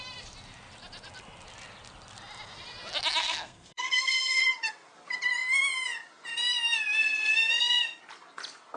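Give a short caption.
Goats bleating: a series of separate wavering bleats, some lower and some higher-pitched, across several spliced clips.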